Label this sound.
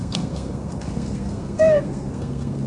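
monkey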